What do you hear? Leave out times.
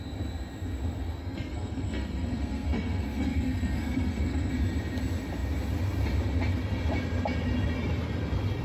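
Vivalto double-deck regional train, hauled by an E464 electric locomotive, pulling away and running off along the line.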